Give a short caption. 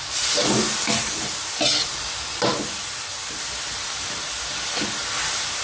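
Minced pork larb with offal being dry-fried in a wok: a steady sizzle.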